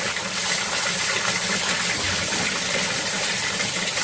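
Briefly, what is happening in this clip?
Water running steadily, with a few light knocks.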